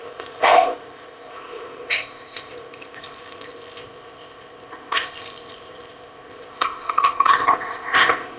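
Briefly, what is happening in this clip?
Kitchen handling sounds of a glass jar and a spoon: a series of separate clinks and knocks.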